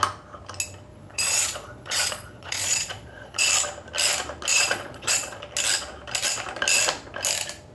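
Ratchet wrench clicking in short repeated strokes, about two a second, as the flywheel nut is run down onto the crankshaft; the clicking stops about a second before the end.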